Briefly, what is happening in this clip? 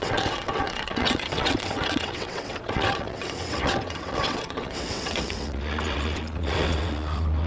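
Pit bike's YX 160cc four-stroke engine idling with a dense mechanical clatter.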